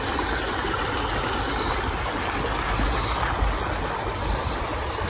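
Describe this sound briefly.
Steady rushing noise of a creek running over gravel, with a low fluttering rumble underneath.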